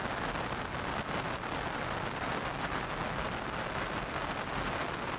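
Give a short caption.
Heavy monsoon rain falling steadily, an even hiss without a break.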